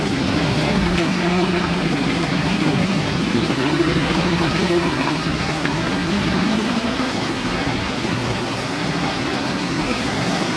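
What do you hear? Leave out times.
Small petrol outboard motor running steadily at low cruising speed, a steady low drone, with water trickling and splashing over it.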